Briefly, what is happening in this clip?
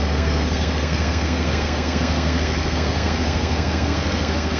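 Large band sawmill running steadily with a deep hum, its blade sawing a log into a wide slab.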